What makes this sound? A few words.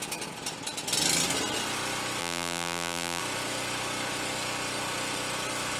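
generator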